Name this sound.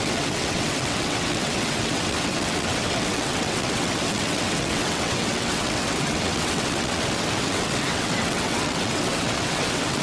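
fountain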